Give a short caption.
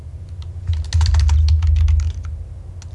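Typing on a computer keyboard: two short bursts of quick keystrokes.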